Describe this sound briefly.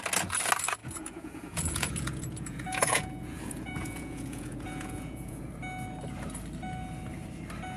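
Keys jangling with clicks and rattles.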